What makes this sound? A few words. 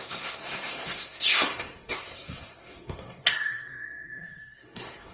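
foam packaging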